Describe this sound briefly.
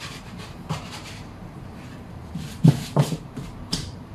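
Hands pressing and patting wholemeal bread dough flat on a silicone mat over a wooden counter, giving a run of irregular soft knocks and thumps.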